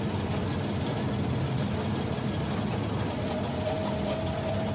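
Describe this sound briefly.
Dump truck's diesel engine running under load while driving on a rough dirt haul road, heard from inside the cab with a steady clatter of rattles.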